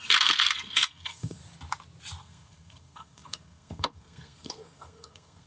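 Small plastic LEGO pieces clattering as a hand rummages through a tray of loose parts for about a second and a half, then a few scattered light clicks of pieces being handled, with one sharper click about four seconds in.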